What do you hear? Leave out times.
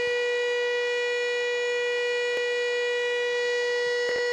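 Fire siren sounding one loud, steady held tone at an unchanging pitch.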